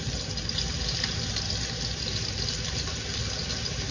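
Chicken breasts searing in hot avocado oil in a skillet: a steady sizzle.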